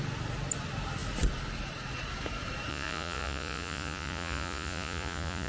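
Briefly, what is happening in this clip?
Traffic on a rain-wet city street: motorbike and car engines running.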